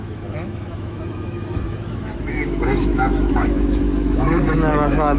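Kia Stinger's engine idling steadily. It becomes audible about one and a half seconds in and grows louder, with men talking over it.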